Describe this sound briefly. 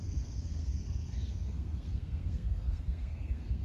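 Outdoor ambience.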